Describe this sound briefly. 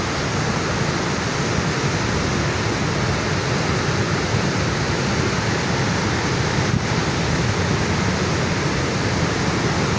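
Ocean surf breaking and washing up a beach, a steady wash of whitewater that never lets up.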